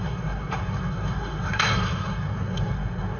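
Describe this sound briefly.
Cutlery clinking against ceramic dishes during a meal.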